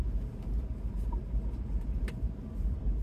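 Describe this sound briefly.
Vehicle driving slowly through floodwater on a road, heard from inside the cabin: a steady low engine and road rumble with water washing under the vehicle.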